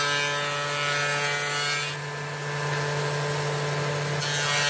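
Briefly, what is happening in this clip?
Woodworking machines running steadily.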